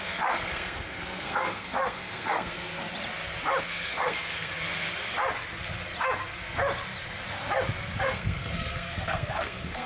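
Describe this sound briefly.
A Jack Russell terrier barking in short, sharp barks again and again in irregular bursts, excited by a quadcopter flying overhead.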